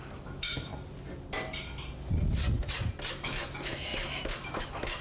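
A lemon rubbed against a metal box grater to zest it: a run of short rasping strokes, about three a second.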